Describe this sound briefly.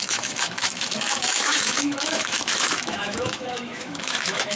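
Trading card pack wrappers crinkling and crackling as packs are handled and opened.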